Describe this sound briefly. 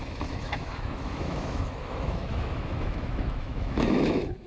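Rushing wind on a helmet-mounted action camera's microphone during a fast mountain-bike descent on a dry dirt trail, with tyre noise and frequent knocks and rattles from a Yeti SB150 full-suspension bike.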